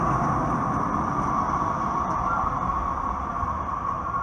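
Breda light rail vehicle rolling past on the rails: a loud steady rumble with a steady high-pitched tone over it, easing off slightly near the end.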